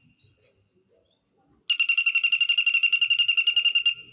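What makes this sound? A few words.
songbird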